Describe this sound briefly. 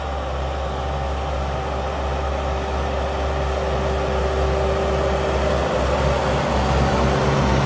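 Tractor diesel engine running steadily under load while pulling a disc plough through dry soil. It grows steadily louder as the tractor comes close.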